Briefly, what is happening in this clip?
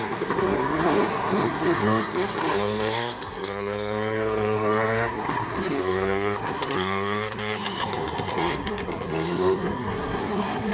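Several two-stroke snowmobile engines: one runs steadily close by, while others rev up and down in pitch as they race.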